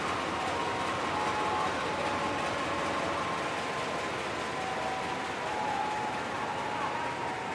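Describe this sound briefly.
GE U18C (CC 201) diesel-electric locomotive standing and running steadily at a station platform, with its engine and cooling noise filling the air.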